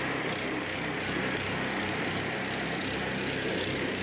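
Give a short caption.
Predator 212cc single-cylinder four-stroke engine running on a homemade belt-drive buggy, its speed shifting a few times.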